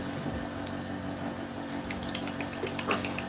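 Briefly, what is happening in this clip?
Steady low mechanical hum.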